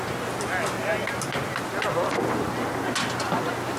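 Distant voices of lacrosse players and spectators calling out across the field, over a steady low hum. A quick run of sharp clacks comes between about one and two seconds in, with one more about three seconds in.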